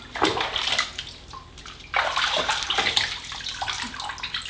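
Bathwater splashing and sloshing in a tub as a Labrador puppy scrambles in it and is held up and washed by hand. There are sharper splashes about half a second and two seconds in.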